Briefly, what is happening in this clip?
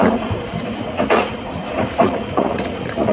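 Rotary selector dial of a Miele washing machine being turned through its settings.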